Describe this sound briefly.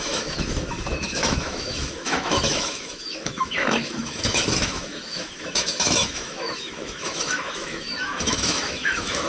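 Dry sawdust poultry litter being scraped and shovelled with hand tools: a continuous rustle with irregular knocks and scrapes of the tool against the floor and walls.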